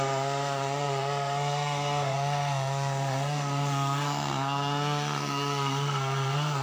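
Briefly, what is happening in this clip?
Small petrol engine of a mini weeder (rotary tiller) running at high revs as its tines churn through soil.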